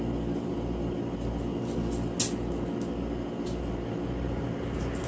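A steady low hum with a few sharp light clicks, one near the start and one about two seconds in.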